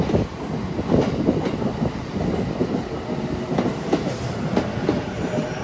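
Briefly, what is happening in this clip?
JR East E233 series 3000 and E231 series 1000 electric commuter trains pulling out of the station and accelerating. The traction motor whine rises in pitch, and the wheels clatter over rail joints.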